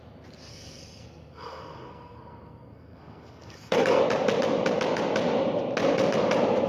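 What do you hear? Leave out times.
Fast, continuous strikes thudding against a foam mat pad hung on a window grille.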